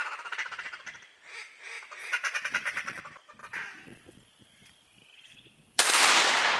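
Duck call blown in two runs of rapid quacks, then a single shotgun blast about six seconds in.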